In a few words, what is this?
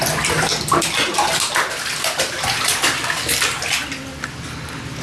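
bath water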